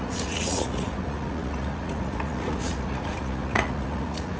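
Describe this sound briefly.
Close-miked eating: chewing and mouth sounds, with chopsticks clicking against bowls.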